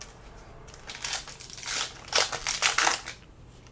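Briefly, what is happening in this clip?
Crinkling and rustling of plastic trading-card packaging being handled, in several irregular bouts with short pauses between them.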